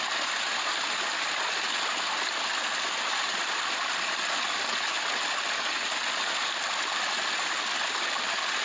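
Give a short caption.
Steady rushing of running water, an even wash of sound with nothing else standing out.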